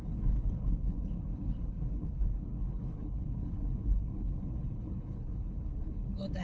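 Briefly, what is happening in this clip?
Steady low road and engine rumble heard inside a moving car's cabin while it drives along a winding road.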